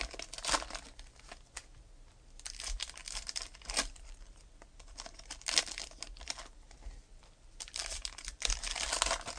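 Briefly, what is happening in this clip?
Foil trading-card packs of 2017 Donruss Optic Baseball being torn open and crinkled by hand.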